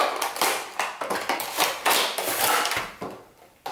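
Cardboard retail box being opened and a clear plastic packaging tray slid out: a run of irregular scraping and crinkling rustles of cardboard and plastic, dying away shortly before the end.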